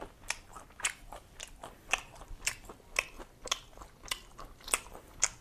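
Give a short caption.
Close-miked eating of prawns.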